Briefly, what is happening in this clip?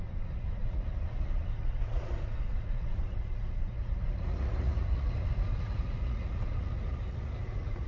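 Scania R420 truck's six-cylinder diesel engine running at low speed, heard from inside the cab as a steady low rumble.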